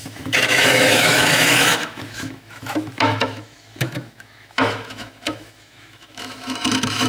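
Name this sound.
frost scraping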